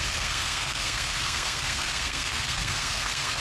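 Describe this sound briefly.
Water from a fountain's jets splashing into its basin.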